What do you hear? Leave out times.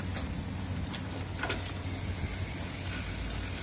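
Bicycle rolling along a concrete path: a steady low rumble of tyres and wind.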